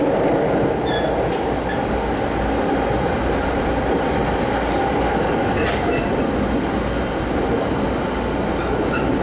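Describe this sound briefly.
A Rinkai Line 70-000 series electric train running at speed, heard from inside the passenger car. The wheels on the rails make a steady rumble.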